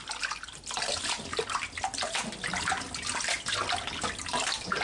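A hand swishing blanched lettuce through a stainless steel bowl of cold water to rinse it, with irregular splashing and sloshing.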